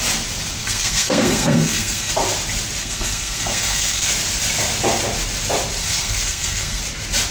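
A few knocks and clatters of kitchen utensils and cookware, the loudest two about one and a half seconds in and another near the end, over a faint steady hiss.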